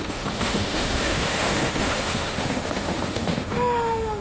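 Snowracer runners hissing and scraping over snow as the sled slides down the hill and past, with a few knocks. Near the end a child gives a long call that falls in pitch.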